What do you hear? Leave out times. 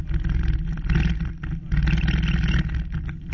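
Boat motor running steadily with a low drone as an aluminium boat travels under way.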